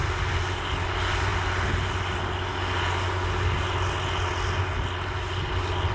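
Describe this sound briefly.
John Deere 7020 tractor's six-cylinder diesel engine running steadily under load as it pulls a tillage disk, with a deep, even hum and a few steady higher tones over it.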